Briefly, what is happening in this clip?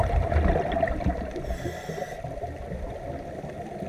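Underwater sound of a scuba diver breathing through a regulator.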